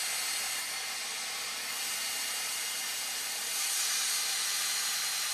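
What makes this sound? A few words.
belt sander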